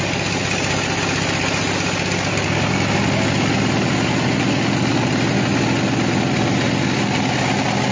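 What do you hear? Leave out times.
Large band sawmill running as its blade saws through a big log: a steady machine drone with several held tones.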